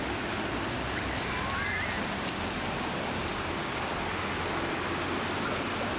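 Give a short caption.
Heavy rain and floodwater running across a street, a loud steady rushing hiss.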